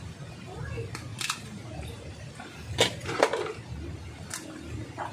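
Kagang crabs being broken apart by hand over a plastic basin: a few sharp cracks and clicks of shell, the loudest pair about three seconds in.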